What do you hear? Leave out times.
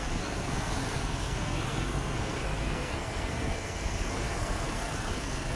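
Steady traffic and road noise heard from a moving motorbike: the bike's engine, surrounding scooters and cars, and a low rumble.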